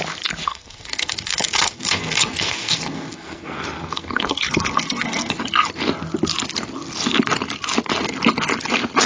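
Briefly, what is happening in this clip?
King crab being eaten close to the microphone: crab shell cracking and crunching, meat pulled from the legs, and wet chewing.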